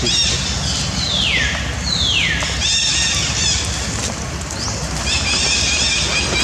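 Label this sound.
animal calls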